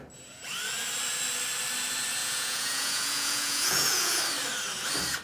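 DeWalt cordless drill with a 3/32-inch bit boring a hole through aluminium sheet, guided by a camloc drilling jig. It is a steady high whine that spins up about half a second in, wavers and sags in pitch about four seconds in, and stops shortly before the end.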